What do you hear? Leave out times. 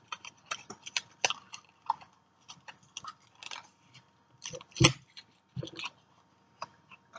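Small cosmetic packages being handled and rummaged through: an irregular string of small clicks and crinkles.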